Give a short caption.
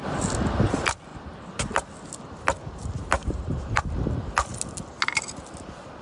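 Steel-headed hammer striking a beach rock along an existing crack to split it open for fossils.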